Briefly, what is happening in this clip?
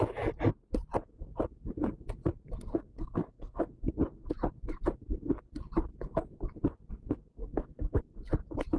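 Close-miked crunching of freezer frost being chewed: a quick, steady run of sharp crunches.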